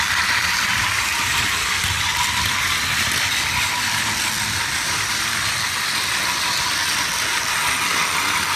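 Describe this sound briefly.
Battery-powered TOMY Trackmaster toy engine running on plastic track: a steady high motor-and-gear whir.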